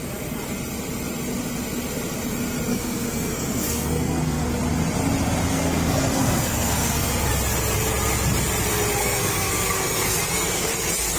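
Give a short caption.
Diesel engine of a Hino truck towing a loaded flatbed trailer, pulling slowly through a steep hairpin bend, its low engine note rising and shifting as it moves.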